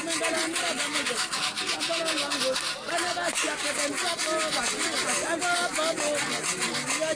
also Muka-Moonga is a regular at the pitch... you'll hear the sounds of the rattles from afar... when i pass she engages me in a dance... to the amusement of all around...
(muka-moonga is well known in the community, i enjoyed her dropping in at a number of our live broadcasts at Zongwe FM studio; she holds a lot of knowledge about Tonga culture, about the uses of local plants etc.)
Southern Province, Zambia, July 2018